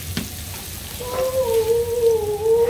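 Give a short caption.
Sliced shallots sizzling in hot oil in an aluminium pot over a wood fire.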